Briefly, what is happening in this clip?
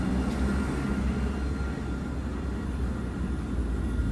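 Dubai Tram (Alstom Citadis) running with a steady low rumble.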